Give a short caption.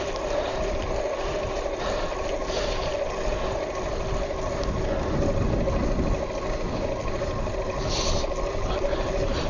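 A 500-watt electric bicycle kit motor whining steadily at a constant pitch while the bike rides along asphalt at speed, over wind rumble on the microphone.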